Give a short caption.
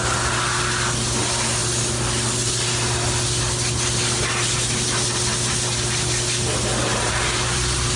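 Water spraying onto a car body panel.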